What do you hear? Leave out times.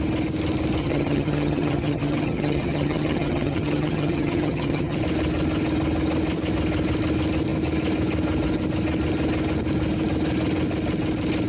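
Outrigger fishing boat's engine running steadily aboard, a constant hum with no change in speed.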